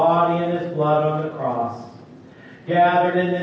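A Lutheran pastor chanting a communion prayer in a man's voice, held on a single reciting tone. There is a short pause about one and a half seconds in before the chant resumes.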